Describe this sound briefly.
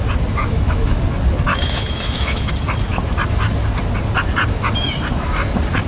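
A dog panting in quick, regular breaths, with a couple of short whines.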